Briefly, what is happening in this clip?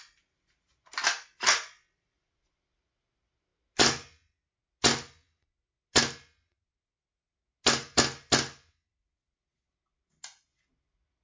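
GHK AKS-74U gas blowback airsoft rifle firing, each shot a sharp crack with the bolt slamming back. It starts with single semi-auto shots, a few of them in quick pairs and triples.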